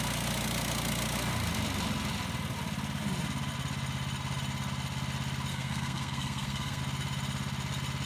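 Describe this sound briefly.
Gasoline engine of a portable bandsaw mill running steadily.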